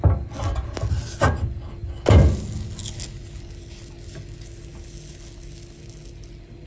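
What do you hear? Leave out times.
A silicone spatula scraping and knocking under a pancake in a small nonstick pan.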